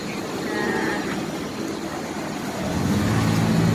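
Open-air background noise, then about three seconds in a motor vehicle's engine comes in as a steady low hum and grows louder.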